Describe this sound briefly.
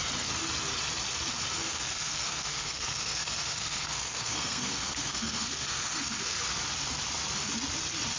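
Bone-in steak sizzling steadily in butter in a stainless steel frying pan.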